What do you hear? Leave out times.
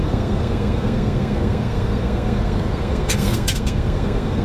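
Steady rush of airflow and engine noise inside a Boeing 737-800 cockpit on final approach, with a low steady hum underneath.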